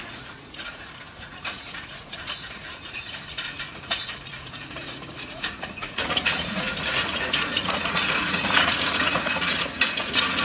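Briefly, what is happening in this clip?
Metal ox-drawn farm implement, a forecart with a bladed roller weeder, rattling and clanking in a dense run of clicks as it is pulled across the field.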